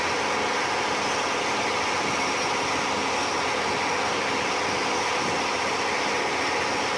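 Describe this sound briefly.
Motorboat engine running steadily at cruising speed, with the rush of the boat's wake along the hull.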